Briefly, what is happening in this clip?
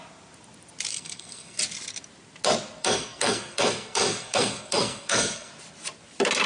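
Hammer driving nails into redwood deck planks.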